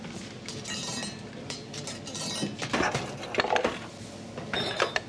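Drink vending machine dispensing: a run of clattering, clinking knocks as the drink drops into the delivery slot.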